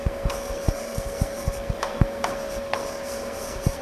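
A marker pen writing on a board: a quick, irregular run of short strokes and taps as a word is written out, over a faint steady hum.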